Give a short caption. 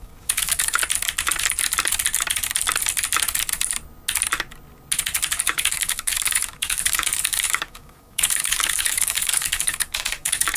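Typing on a Helix Labs Aaru mechanical keyboard fitted with clicky Skylar switches and a brass plate.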